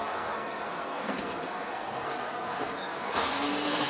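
Cordless drill run in several short bursts into the wooden frame, the longest and loudest near the end, over a steady background rush.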